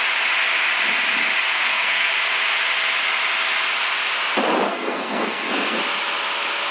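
Cessna 172's engine and propeller droning steadily in cruise, with rushing wind noise heard inside the cabin. A brief rustle about four and a half seconds in.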